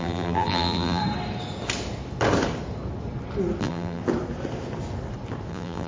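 Wrestlers' feet and knees hitting a rubber wrestling mat during a takedown drill: a short squeak about a second in, then sharp slaps, two close together about two seconds in and one more a couple of seconds later, in a large echoing gym.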